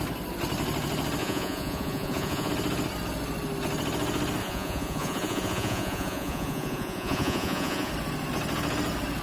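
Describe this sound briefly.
Swaraj 724 tractor's two-cylinder diesel engine, fitted with an aftermarket turbocharger, running with a steady beat.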